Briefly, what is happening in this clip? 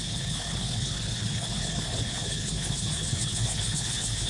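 A steady low drone like an engine running.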